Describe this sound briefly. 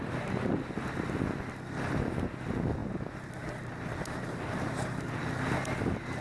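Snowmobile engine running steadily at cruising speed, close to the microphone, with wind buffeting the microphone.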